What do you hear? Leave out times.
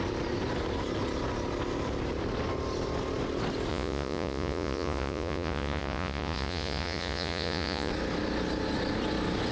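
Go-kart running hard around a track, heard from the driver's seat: a steady rumble with a motor note that rises and falls in pitch as the kart speeds up and slows for corners.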